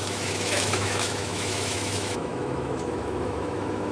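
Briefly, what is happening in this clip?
Diced potatoes frying in a nonstick pan while a spatula stirs and scrapes them, with frequent clicks of the spatula against the pan over the sizzle.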